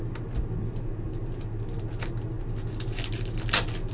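Trading cards being handled and flipped on a desk: soft scratchy slides and light taps, then two louder crinkling rustles of a card-pack wrapper near the end.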